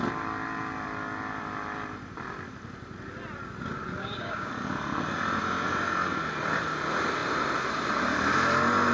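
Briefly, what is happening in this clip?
Can-Am ATV engine running and revving as it rides.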